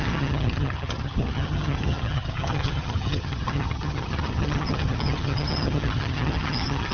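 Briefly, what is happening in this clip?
Mountain bike rolling fast down a rocky, loose slate trail: tyres crunching over stones and the bike rattling over rocks, with wind buffeting the camera microphone.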